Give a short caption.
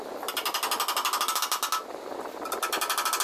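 Hammer driving nails into a chipboard cabinet frame.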